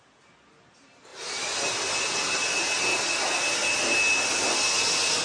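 Handheld blower switched on about a second in and run steadily, a loud rushing air noise with a thin high whine, blowing off a freshly planed timber; it shuts off and winds down just before the end.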